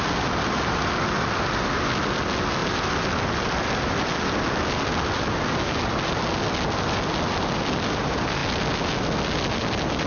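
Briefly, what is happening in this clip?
Heavy wind rush on the microphone at highway speed, with the Kawasaki ZX-10R's inline-four engine running steadily underneath at cruising revs.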